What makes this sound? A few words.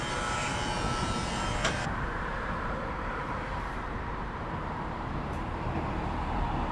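electric shaver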